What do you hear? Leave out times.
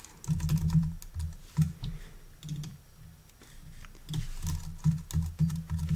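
Computer keyboard typing in several short runs of keystrokes, each key carrying a dull low thud, as short words are typed.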